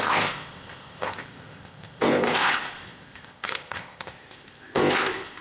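Knife cutting into a pink plastic piggy bank: the plastic cracks and tears in three loud sudden bursts, about half a second in, near the middle and near the end, with fainter scraping and ticking between.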